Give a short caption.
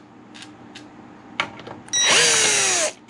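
Cordless drill-driver unscrewing the screws that hold two case fans to the back of a computer case.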